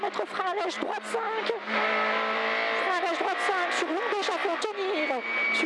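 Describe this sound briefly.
Peugeot 106 F2000 rally car's four-cylinder engine at full throttle, heard from inside the cabin, its revs rising and falling through gear changes, with frequent sharp clicks and knocks.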